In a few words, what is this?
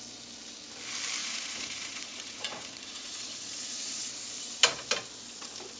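frying eggs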